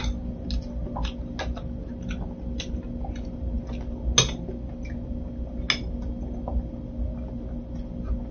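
Spoons and forks clicking and scraping on plates during a meal: scattered light clicks, with two louder ones a little past halfway. A faint steady hum runs underneath.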